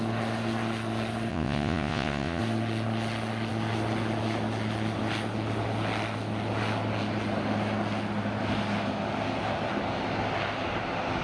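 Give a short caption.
Pilatus PC-12's single Pratt & Whitney PT6A-67B turboprop going to takeoff power.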